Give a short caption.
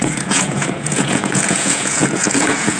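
Folding pocket knife slicing packing tape on a cardboard box, and the box being handled: irregular crackles, scrapes and knocks of tape and cardboard.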